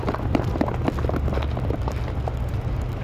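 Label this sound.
applause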